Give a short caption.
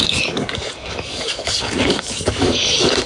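Saddle leather and metal hardware rubbing and clicking as a western saddle's cinch is loosened on a horse, with scattered sharp clicks.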